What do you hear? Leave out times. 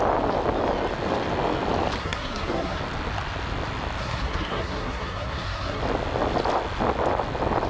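Wind buffeting the microphone of a kayak-mounted action camera, rising and falling in gusts, over water washing along a kayak hull on open, choppy water.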